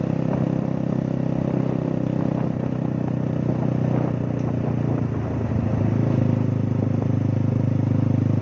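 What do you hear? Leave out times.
Motorcycle engine running under way on a ride, heard from the rider's seat.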